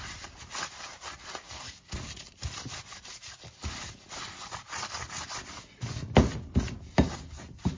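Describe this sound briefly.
Gloved hand rubbing and wiping a machined 6061 aluminum triple clamp with solvent to strip the blue layout fluid.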